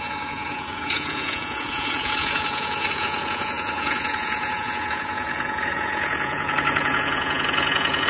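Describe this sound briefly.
Wood lathe running while a turning gouge cuts a spinning wood-and-epoxy blank: a steady, dense scraping noise with a rattle from the machine.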